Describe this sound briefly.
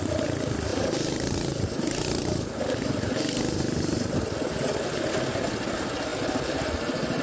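Mini bike's DuroMax 7HP 212cc single-cylinder engine running under way, its revs rising and falling.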